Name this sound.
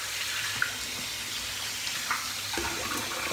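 water tap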